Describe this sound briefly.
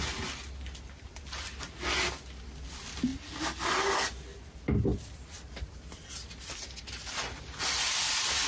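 Folded paper towel rubbing boiled linseed oil into a wooden pump handle: a scrubbing hiss in long strokes with short pauses between them.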